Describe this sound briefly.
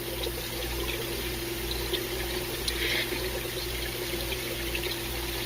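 Muffled underwater pool sound picked up by a submerged camera: water churning over a steady low hum.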